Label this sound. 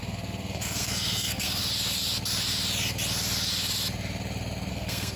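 spray wand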